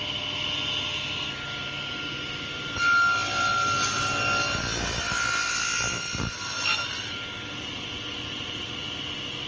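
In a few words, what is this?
table saw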